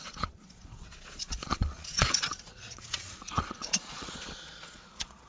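Irregular clicks, knocks and scrapes of a metal ratchet and socket extension being handled under a car, mixed with camera handling noise. The loudest knocks come about two seconds in.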